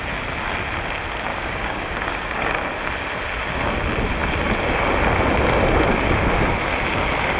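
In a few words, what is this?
pickup truck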